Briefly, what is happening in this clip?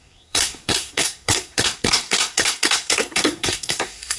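CO2 blowback Luger P08 softair pistol firing sharp cracks.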